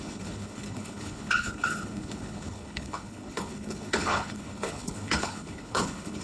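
Perforated steel spatula stirring cooked rice in a frying pan: a string of separate scrapes and clinks of metal against the pan, roughly one every second or less, the first about one and a half seconds in with a brief ring.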